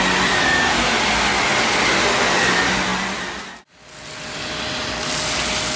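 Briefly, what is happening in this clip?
A Shark vacuum cleaner running steadily as it is pushed over carpet.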